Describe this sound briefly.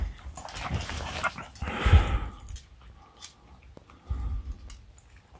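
A long-haired tabby cat feeding from a cardboard fried-chicken box: paper and cardboard rustling and knocking as it works at the chicken, with a few faint short vocal sounds from the cat.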